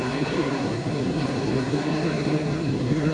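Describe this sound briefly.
Hanshin 5700-series electric commuter train passing close by at a level crossing, its wheels rumbling on the rails. Steady high tones from the crossing's warning bell ring over the top.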